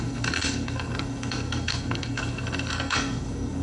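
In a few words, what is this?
nut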